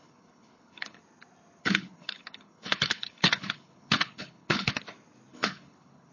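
Computer keyboard typing: a single click about half a second in, then a quick, irregular run of keystrokes that stops near the end.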